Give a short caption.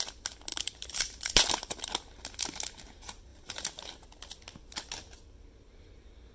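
Wrapper of a 2020 Topps Stadium Club baseball hanger pack crinkling and tearing as the pack is opened.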